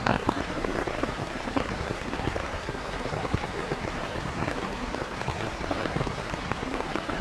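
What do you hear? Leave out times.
Steady low hiss with scattered faint clicks and crackles, the background noise of a silent amateur film transfer; no sound of the trains is heard.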